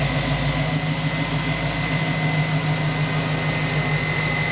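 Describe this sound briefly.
Ford 289 V8 of a 1966 Mustang idling steadily, its exhaust pulsing in a quick, even rhythm.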